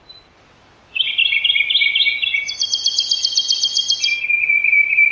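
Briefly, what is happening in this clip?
A songbird singing a long run of short, varied phrases of clear slurred notes and quick trills, with brief pauses between the phrases.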